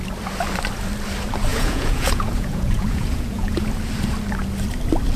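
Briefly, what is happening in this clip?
Small hand saw cutting through a dead branch for firewood: steady back-and-forth strokes of the teeth rasping through dry wood, in two long spells with a short pause between.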